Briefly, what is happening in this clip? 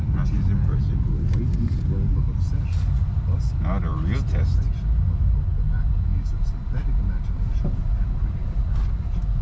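Steady low rumble of road and drivetrain noise inside the cabin of a Honda Grace hybrid cruising at highway speed, with low voices a few times.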